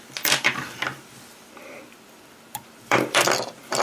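Light metallic clinks and taps from small fly-tying tools being handled while a whip finish is tied off and the thread trimmed. They come in two short clusters, about half a second in and about three seconds in.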